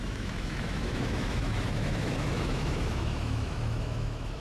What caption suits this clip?
Sound effects > Vehicles
Bus engine sound